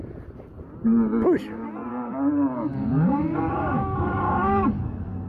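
Beef cow mooing in two long, drawn-out calls, the first from about half a second in and the second from about two and a half seconds in. A man's shouted herding command cuts in briefly over the first.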